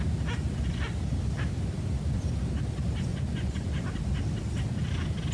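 Short, harsh animal calls, a few spaced out, then a quick run of them about two and a half seconds in, over a steady low rumble.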